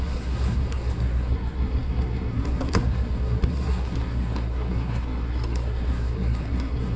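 Small clicks and handling noises as a rubber coolant hose is worked onto the throttle body by hand, with a sharp click right at the start, over a steady low hum.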